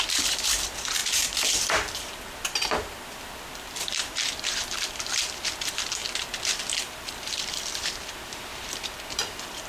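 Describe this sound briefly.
Napa cabbage leaves being peeled off and broken apart by hand on a cutting board: irregular crisp crackling and tearing in clusters, with a few sharper knocks.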